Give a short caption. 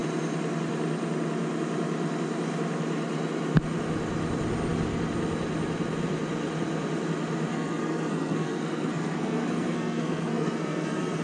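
Propane service truck's engine running steadily while its knuckle-boom crane hoists a propane tank.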